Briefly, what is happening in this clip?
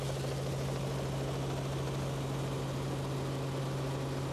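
Loud, steady drone of a small sightseeing aircraft's engine, heard from inside the cabin.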